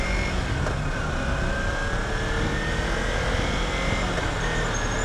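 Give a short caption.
Kawasaki Ninja 300 parallel-twin engine accelerating away from a stop.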